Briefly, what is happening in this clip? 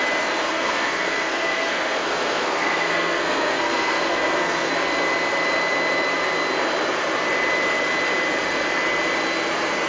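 Liectroux Q5 robot vacuum cleaner running.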